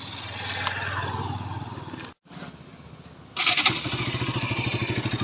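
Bajaj Pulsar NS200 single-cylinder engine starting: a rising whirr first, then the engine catches nearly three and a half seconds in and settles into a steady idle with rapid, even pulses. It is running on a freshly fitted air filter, and its note is a bassy one.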